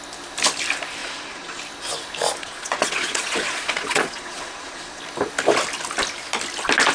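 Water splashing and slopping in a plastic kiddie pool as a Boston terrier steps and paws on its sagging wall, letting water spill out over the edge. Irregular splashes, with the loudest about seven seconds in.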